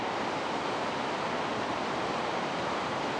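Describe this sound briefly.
Large waterfall on the Genesee River, a steady, even rush of falling water.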